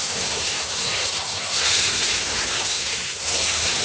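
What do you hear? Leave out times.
Wet squelching and dripping as tied fabric is squeezed and kneaded in a tub of elderberry dye.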